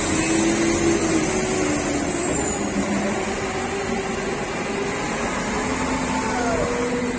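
Steady din of heavy diesel machinery: a Vögele asphalt paver running as a tipper truck unloads asphalt into its hopper.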